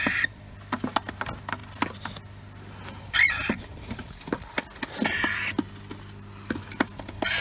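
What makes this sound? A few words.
cockatiel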